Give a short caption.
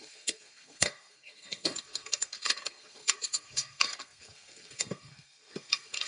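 Irregular light metallic clicks, clinks and taps of hand tools and metal parts being handled, with a few short bird chirps in the background.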